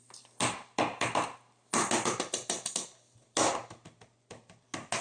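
Fingers popping the bubbles of a silicone pop-it fidget toy: quick runs of sharp pops in about five bursts.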